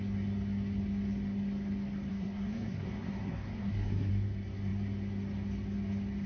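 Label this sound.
washing machine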